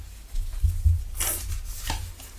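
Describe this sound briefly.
Plastic trading-card pack wrapper being torn open and crinkled by hand, with scattered crackles and a few dull thumps from hands handling the pack.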